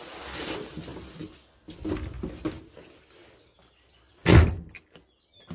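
Rustling and clicking of things being handled, then a door shutting with one loud bang about four and a half seconds in.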